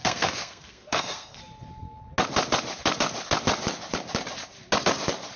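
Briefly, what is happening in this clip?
Rapid strings of shots from an Open-division competition pistol, fired in fast pairs and longer runs with short pauses between.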